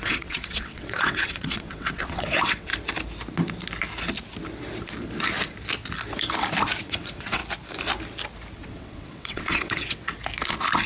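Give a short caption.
Slime being pressed and worked inside a clear plastic segmented container, giving irregular sticky crackles, clicks and pops in clusters with short quieter gaps.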